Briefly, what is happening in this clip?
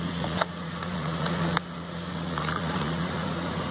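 Steady low motor hum at an even pitch.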